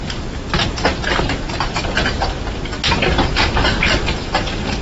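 Hailstones striking hard surfaces, heard as faint, irregular clicks and taps, about two a second.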